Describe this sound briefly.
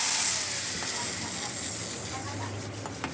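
Hand-held power tool run in two short bursts while working an engine cylinder head's valve in its seat.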